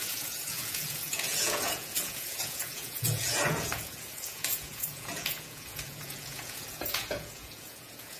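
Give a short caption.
Chopped onion sizzling in hot oil in a black kadai.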